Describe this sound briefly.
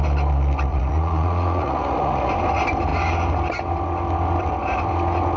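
ATV engine running steadily under way on a dirt trail, a low drone whose note shifts slightly a couple of times, with a few short knocks and rattles.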